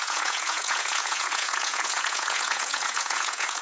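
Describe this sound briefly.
A small group of people applauding.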